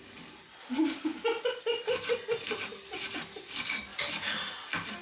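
Laughter: a run of short, rhythmic bursts of laughing starting about a second in, then a couple of light clicks of a knife against a plate near the end.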